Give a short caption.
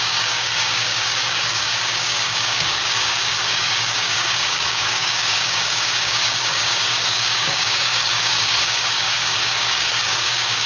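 Seasoned pork loin slices sizzling steadily in a hot wok.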